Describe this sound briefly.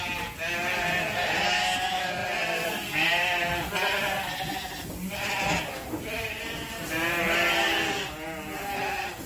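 A flock of ewes bleating loudly, many wavering calls overlapping one after another, as they get excited for their grain corn feed.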